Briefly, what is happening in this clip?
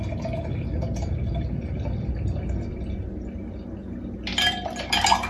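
Punch poured from a pitcher into a glass: a soft trickle of liquid.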